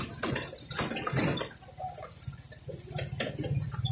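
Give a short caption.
Motorcycle engine running with a steady low hum while riding over a rocky dirt road, with many short knocks and rattles over a rushing noise.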